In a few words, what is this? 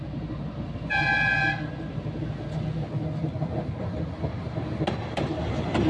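diesel locomotive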